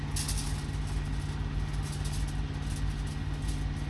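Truck engine idling steadily, a low, even drone with no change in speed.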